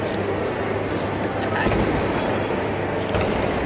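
Busy café background: a steady hum and hubbub of indistinct voices, with a few faint clicks.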